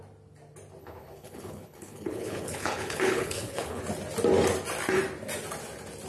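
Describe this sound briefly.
Plastic child's tricycle clattering and rattling as it rolls over a tiled floor, with irregular knocks.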